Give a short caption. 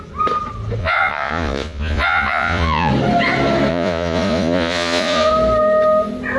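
Scattered metal clinks and knocks from hands working parts inside an opened automatic transmission case, with voices and animal calls in the background.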